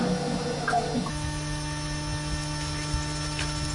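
Steady low electrical hum, with a few faint ticks over it. A soft tonal sound cuts off about a second in.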